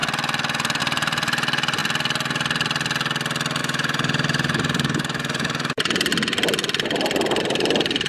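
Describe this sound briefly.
Single-cylinder diesel engine of a two-wheel walking tractor running steadily while pulling a loaded rice trailer across a field.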